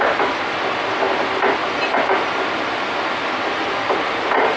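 Lathe gear train turned by hand, the freshly cut bull gear's teeth clicking irregularly as they mesh with the mating gear, a few separate clicks over a steady hiss. The new teeth make a little noise as they mesh.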